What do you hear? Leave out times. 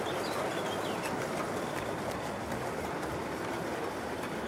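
Gauge 1 live-steam model train running past close by, its wagon wheels clattering and clicking over the rails.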